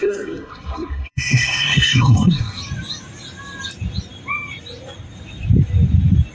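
A single high, meow-like animal cry about one and a half seconds in, lasting under a second and sliding down in pitch at its end. Low rumbling bursts come with it and again near the end.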